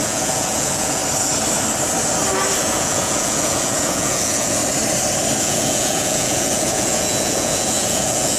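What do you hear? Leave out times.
Marinated steak sizzling loudly and steadily in its juices on a ridged cast-iron grill pan over a gas flame, over a steady roar.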